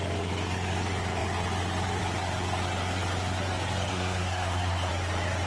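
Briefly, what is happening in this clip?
Sonalika 750 tractor's diesel engine running hard under heavy load as it drags a disc harrow through the soil: a loud, steady, deep drone that holds its pitch.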